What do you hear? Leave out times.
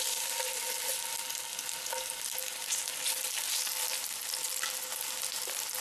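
Chicken breast cubes sizzling in hot oil in a wok as pieces are added one by one.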